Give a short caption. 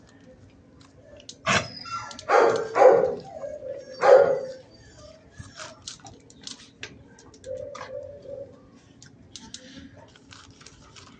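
A dog barking in a shelter kennel.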